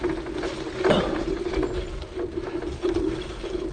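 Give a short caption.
Cyclocross bike rolling fast over a dirt forest trail.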